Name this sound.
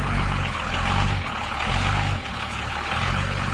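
truck engine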